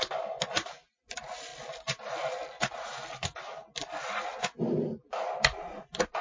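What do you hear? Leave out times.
Small magnetic balls clicking and snapping against each other in quick, irregular runs of sharp clicks as they are set in place by hand.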